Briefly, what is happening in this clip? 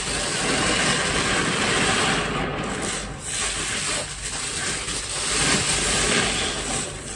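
A soap-soaked grout sponge squeezed and kneaded by hand in thick dish-soap foam: continuous wet squelching and crackling of suds.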